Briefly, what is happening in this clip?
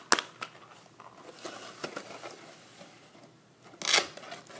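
Hands handling a homemade cardboard-box vending machine and a plastic container: a long string of sharp taps and knocks, with a few longer stretches of plastic and cardboard rustling.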